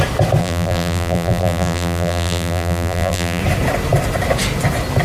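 Pen writing on paper: faint, quick scratching strokes as a phrase is written out by hand.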